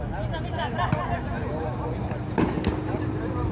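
Distant shouts of players across a football pitch, with sharp thuds of the football being kicked, about one and two and a half seconds in.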